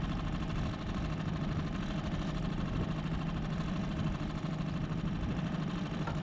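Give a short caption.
A small boat outboard motor running steadily, with an even, unbroken drone.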